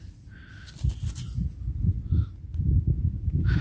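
Low, uneven rumble and soft thumps with a few faint clicks, typical of wind buffeting and hand handling on a close handheld microphone.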